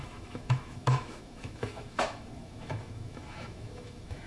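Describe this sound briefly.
Dry-erase marker writing on a small plastic-framed whiteboard: scattered short scratchy strokes and a few sharp taps, with pauses between words.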